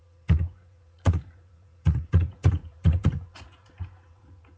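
Typing on a computer keyboard: about a dozen separate key presses at an irregular pace, some in quick pairs, loud and close.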